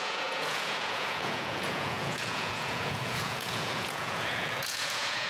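Inline hockey play on a wooden hall floor: a steady rumble and scrape of skate wheels, broken by repeated sharp clacks of sticks striking the puck and each other.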